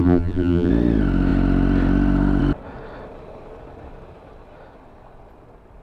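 Motorcycle engine running steadily, with a brief dip and rise in revs about half a second in. The engine sound cuts off abruptly about two and a half seconds in, leaving a much quieter steady background noise.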